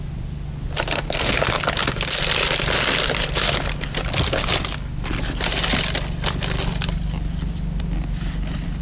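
Tissue paper in a shoebox rustling and crinkling as hands fold it back around a football boot. It comes in irregular bursts, starting about a second in and loudest soon after, then quieter handling near the end.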